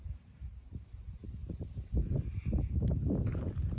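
Low, irregular thumping and rumble on the microphone of a handheld camera that is being moved. The noise grows much louder from about two seconds in.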